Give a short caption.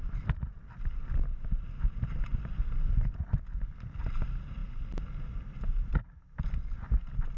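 Wind buffeting a mountain bike's action-camera microphone at speed on a downhill run, a steady low rumble, with frequent knocks and rattles from the bike over rough dirt trail and wooden boardwalk.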